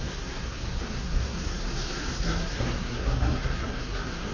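City street ambience in the rain: a steady wash of traffic and rain hiss, with a low rumble of wind on the microphone.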